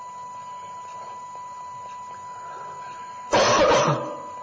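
A steady high-pitched whine at one pitch, with a faint hiss behind it, running under the recording. About three and a half seconds in, a short, loud burst of sound breaks in.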